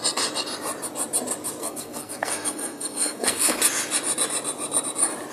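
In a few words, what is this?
pencil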